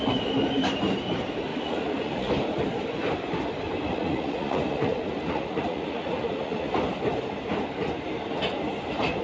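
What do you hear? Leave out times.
Express passenger train running through a station at speed: a steady rolling rumble of coaches going past.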